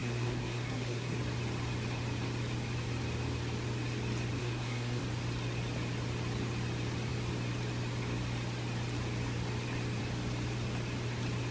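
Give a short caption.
Steady low machine hum.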